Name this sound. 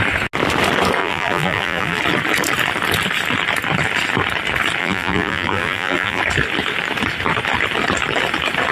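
rain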